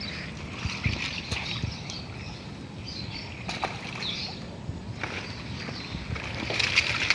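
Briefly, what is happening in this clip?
Water hyacinth being handled and pulled from shallow water: leaves and stems rustling and water sloshing, with scattered sharp clicks.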